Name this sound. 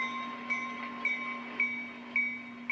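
locomotive bell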